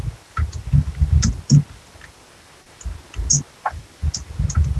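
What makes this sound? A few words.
clicks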